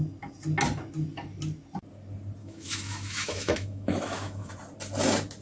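Cookware being handled: a sharp knock about half a second in and a few lighter clicks, then several short scraping sounds as a metal cake pan is slid across the countertop, over a low steady hum.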